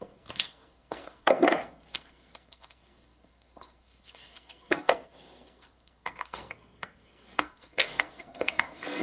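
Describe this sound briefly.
A pocket knife cutting and prying apart a thick red plastic cap on a wooden workbench: irregular sharp clicks, snaps and cracks of the plastic and the blade knocking the bench.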